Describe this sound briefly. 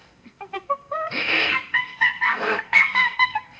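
Chimpanzees calling: bouts of short, high, pitched calls.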